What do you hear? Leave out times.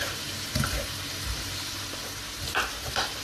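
Chef's knife slicing a green bell pepper into strips on a wooden cutting board: a few sharp, irregularly spaced taps as the blade meets the board.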